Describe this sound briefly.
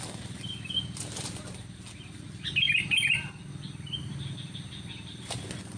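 Sooty-headed bulbuls giving repeated bursts of rapid, harsh chattering calls, with sudden wing flutters.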